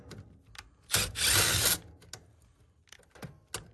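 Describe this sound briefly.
Cordless drill driving self-drilling sheet-metal screws into a galvanized steel furnace vent pipe elbow.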